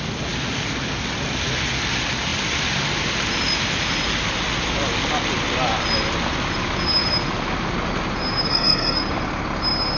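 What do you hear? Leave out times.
Diesel engine of a single-deck city bus running as it pulls away and passes, over the constant hiss of tyres on a wet, slushy road.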